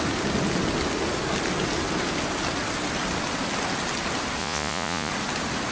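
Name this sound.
rain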